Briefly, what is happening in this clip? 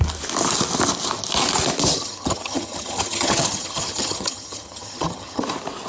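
Plastic shrink-wrap crinkling and tearing as it is pulled off a sealed Panini Prizm baseball card hobby box, with irregular crackles and snaps throughout.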